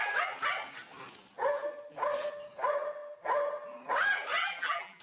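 Dog barking repeatedly in a quick, even run of short barks, about two a second.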